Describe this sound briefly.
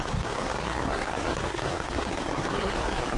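Heavy rain falling steadily, a dense patter of many drops, in one of the short, intense bursts of a passing shower.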